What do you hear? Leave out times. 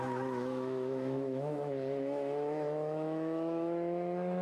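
Hill-climb race car's engine pulling hard up through the gears.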